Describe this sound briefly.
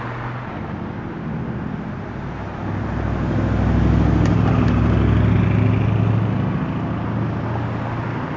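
Cars driving past one after another in street traffic, each engine note swelling and fading.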